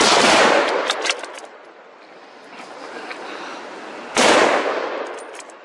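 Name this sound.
rifle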